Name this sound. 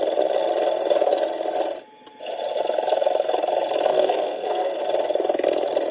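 wood lathe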